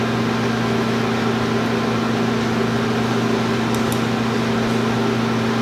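Steady electrical hum with a background hiss, and a faint computer-mouse double-click about three and a half seconds in.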